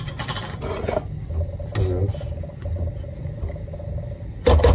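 Wire whisk beating apricot glaze in a saucepan, clattering against the pan's sides in a quick run of clinks, about six a second, that starts near the end. Before it come quieter scrapes and clinks of utensils.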